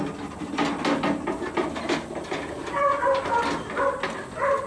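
Light clicking and rattling of a child's metal toy wagon as a goat pushes it over grass.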